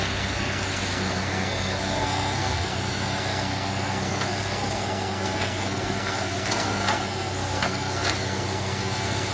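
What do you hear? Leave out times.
JCB JS140 tracked excavator's diesel engine running steadily as it digs soil, with higher whining tones coming and going over the low hum.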